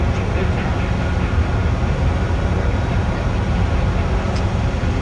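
Steady low rumble of heavy machinery running, with a hiss above it and no distinct knocks or changes.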